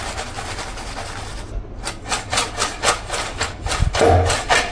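Fried potato wafers rustling and rattling against a steel bowl as the bowl is shaken by hand: a steady rustle at first, then a run of crackly shakes about three a second.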